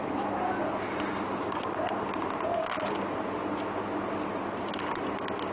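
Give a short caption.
Shih Tzu puppy close to the microphone, its claws ticking on a tiled floor in scattered sharp clicks.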